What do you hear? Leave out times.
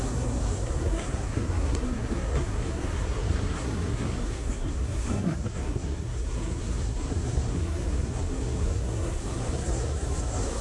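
Steady low rumble of wind and surf on the camera microphone along the beach.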